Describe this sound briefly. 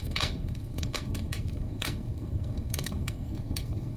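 Wood fire in a fireplace crackling: irregular sharp pops and snaps, some in quick clusters, over a steady low rumble of the flames.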